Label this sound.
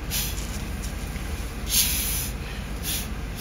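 straw blowing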